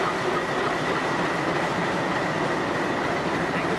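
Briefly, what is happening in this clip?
A diesel locomotive runs steadily at a station platform, mixed with crowd voices.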